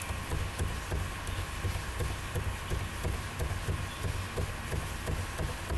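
Computer keyboard keys pressed over and over at a steady pace, about three clicks a second, each with a dull knock. These are repeated Ctrl+Z undo presses stepping the enlarged letter back to normal size.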